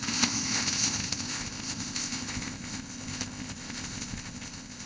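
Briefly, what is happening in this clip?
Steady low hum under a crackling, hissy noise with many faint clicks.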